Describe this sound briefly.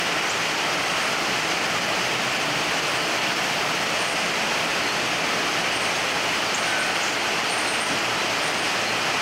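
Steady, even hiss of outdoor background noise, with faint short high chirps scattered through it.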